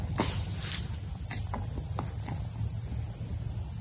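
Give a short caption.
Steady high-pitched chorus of insects.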